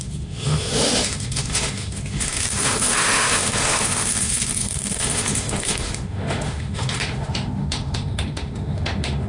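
Hand rubbing and pressing the clear plastic protective film on a diamond painting canvas: a faint crinkling rustle, strongest a few seconds in, then scattered small crackles.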